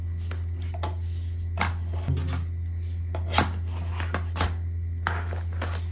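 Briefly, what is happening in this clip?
Hands handling a cardboard headphone box and its paper leaflets: scattered soft rustles, clicks and scrapes over a steady low hum.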